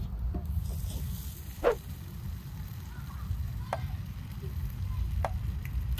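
Food frying in a steel pan over a fire, with a steady low rumble under the sizzle and four sharp clanks of a metal utensil against the pan, the loudest about one and a half seconds in.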